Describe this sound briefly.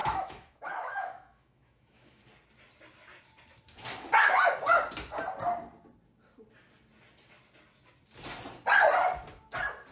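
Dog barking excitedly in three loud bursts, with whimpering sounds between them.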